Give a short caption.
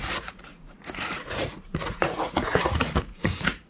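Paper pages of a printed user guide being turned and handled, rustling and crinkling in irregular bursts with short pauses.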